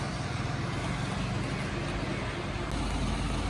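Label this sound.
fire truck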